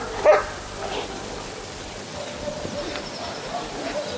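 German shepherd barking twice in quick succession right at the start. A dove coos faintly in the background afterwards.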